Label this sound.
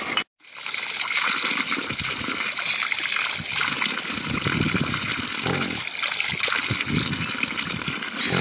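water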